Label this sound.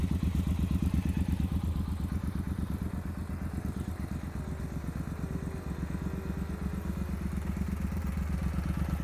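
motorcycle engine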